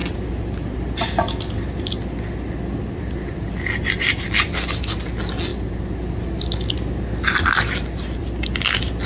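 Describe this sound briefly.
Kitchen knife slicing green bell peppers on a plastic cutting board: scattered crisp cuts and light taps of the blade on the board.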